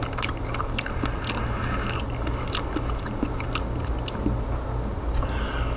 Sound effects > Human sounds and actions
FOODEat-Blue Snowball Microphone Strawberries Nicholas Judy TDC
Someone eating strawberries.
Blue-brand, Blue-Snowball, eat, foley, human, strawberry